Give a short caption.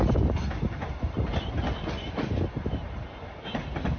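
TransPennine Express diesel multiple unit moving out along the far platform.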